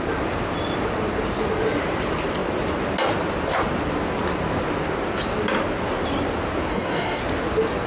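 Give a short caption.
Steady outdoor hiss with a few sharp pops or ticks.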